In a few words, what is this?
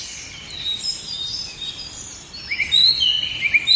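birds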